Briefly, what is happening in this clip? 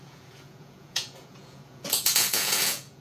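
Steel engine-mount bracket handled on a steel workbench.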